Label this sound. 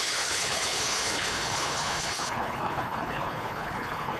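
steam locomotive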